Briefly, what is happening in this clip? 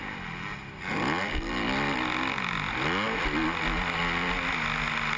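Motocross bike engine revving hard and falling away again and again as the throttle is opened and rolled off through jumps and turns, with a few brief dips where the throttle is chopped. A steady rush of wind noise on the helmet-mounted microphone runs under it.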